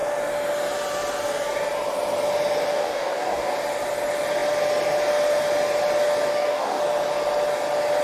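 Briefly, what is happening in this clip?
Hair dryer running continuously: a steady rush of air with a constant whine.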